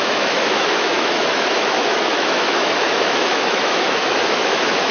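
Waterfall cascading down a rocky cliff: a steady, loud rush of falling water that cuts off suddenly.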